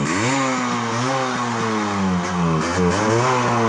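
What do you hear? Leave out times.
Yamaha RX100's two-stroke single-cylinder engine on a rusted, stripped-down bike.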